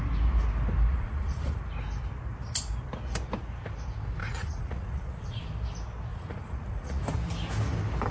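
Scattered small clicks, knocks and rustles of hands working a fabric seat cover, its straps and plastic clips around a car seat, over a low steady rumble, with one sharper click about two and a half seconds in.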